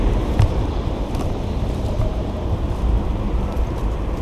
leipzig alt-lindenau, georg-schwarz-straße zwischen ecke erich-köhn-straße & ecke calvisiusstraße
sound-walk? langsam umhergehen mit mikrophonen am rucksack in der georg-schwarz-straße zwischen calvisius- und erich-köhn-straße. fahrzeuge, bauarbeiten, anwohner.